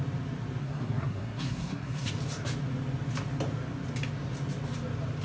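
A steady low hum, and over it a run of small sharp clicks and taps from about one and a half seconds in until shortly before the end, as a squeeze bottle of gold airbrush food colour is handled and opened over the pot.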